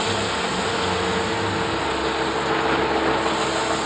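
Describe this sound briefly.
Large metal-spinning lathe running with a steady hum while a hand-levered tool is pressed against a big spinning metal blank, forming it.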